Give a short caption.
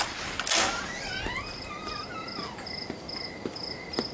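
Crickets chirping in a steady pulsing trill.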